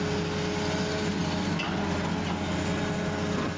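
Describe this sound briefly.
John Deere 200LC excavator's 6.8-litre six-cylinder diesel engine running steadily with a deep hum.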